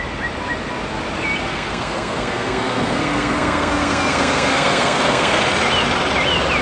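Single-decker city bus driving past on a road. Its engine and tyre noise grows steadily louder as it comes close and is loudest in the second half. Birds chirp faintly early on and again near the end.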